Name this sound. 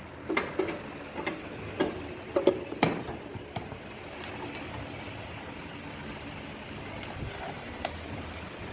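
impact wrench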